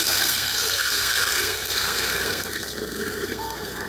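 Herbal leaf decoction poured in a thick stream from an aluminium bucket into an aluminium pot, splashing steadily and slowly growing quieter toward the end.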